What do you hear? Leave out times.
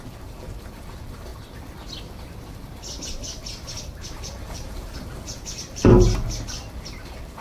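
Birds chirping now and then, with two spells of quick repeated chirping in the later part, over a steady background hiss.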